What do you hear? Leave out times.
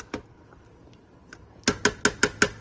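A cooking spoon knocking against the side of a pot of chili while stirring. A few scattered taps come first.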